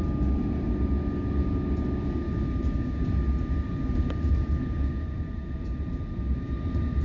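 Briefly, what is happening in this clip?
Interior running noise of an Alstom Comeng electric suburban train at speed: a steady low rumble of wheels on track.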